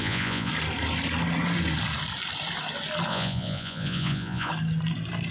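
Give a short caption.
Water from a garden hose splashing and gurgling into a muddy puddle around a shrub, a steady, wavering patter.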